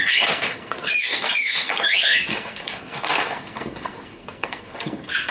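Pet parrot giving a string of short, high, squeaky chirps, several in quick succession with sharp rises and falls in pitch. There is a lull about three and a half seconds in, and a few more chirps come near the end.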